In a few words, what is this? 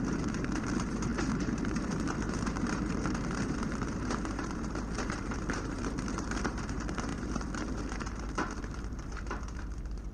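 music recording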